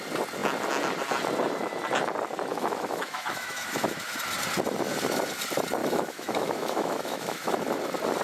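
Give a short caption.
Diesel heavy machinery working sand, a small crawler bulldozer with mini dump trucks: engines running under load with irregular clattering and a faint thin high whine.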